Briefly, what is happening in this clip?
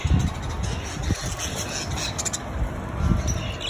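A cageful of budgerigars chirping and twittering all at once, many short high calls overlapping, over a low rumble.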